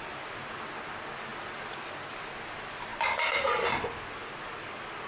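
Stainless-steel lid being set on a non-stick cooking pan, a short metallic clatter of several clinks lasting under a second, a little over two and a half seconds in. Before that there is only a faint steady hiss.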